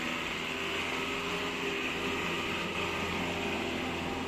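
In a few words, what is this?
truck engine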